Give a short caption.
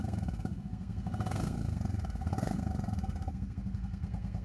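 Royal Enfield Classic 350's single-cylinder engine running through an HK Indori aftermarket silencer, idling with a thumping exhaust beat and revved in about seven short throttle blips that drop back to idle.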